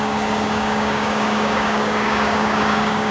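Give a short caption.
Greenworks GPW3000 brushless electric pressure washer running with a steady whine, over the hiss of water sprayed through a rotating surface cleaner onto concrete.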